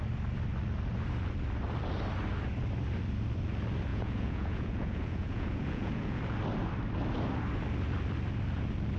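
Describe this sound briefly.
Cruiser motorcycle engine running steadily on the move, with wind buffeting the microphone.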